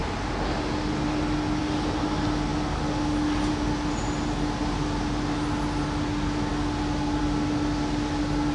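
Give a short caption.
Steady machine hum at a railway station platform.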